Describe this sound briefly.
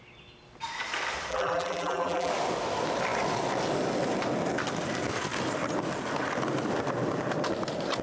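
Skateboard wheels rolling over a concrete sidewalk: a steady, loud rumble with frequent sharp ticks.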